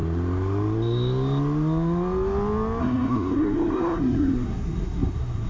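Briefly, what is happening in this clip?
Kawasaki Ninja ZX-10R's inline-four engine pulling hard in gear.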